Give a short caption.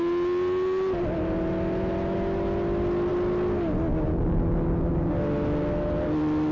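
Open-wheel race car engine at racing speed, heard from the cockpit.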